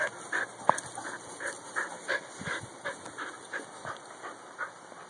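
A dog panting close by in quick, even breaths, about three a second, with a single sharp click about half a second in.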